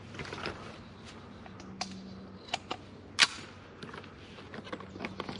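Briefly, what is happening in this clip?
Shotgun being handled and loaded: scattered sharp clicks and clacks of shells and the action.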